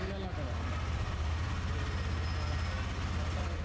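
KTM 250 Adventure's single-cylinder engine idling steadily, a low, even pulsing hum.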